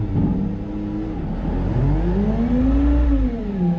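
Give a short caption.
Engine of a New Way Mamba side-loader garbage truck.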